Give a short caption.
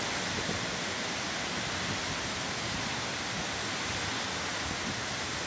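Torrential thunderstorm downpour driven by strong wind, a steady dense hiss of rain.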